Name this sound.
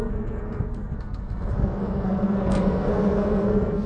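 road traffic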